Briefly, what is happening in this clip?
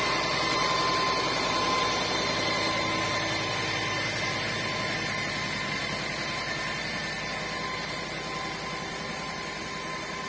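Engine running steadily, with a steady high whine held over it.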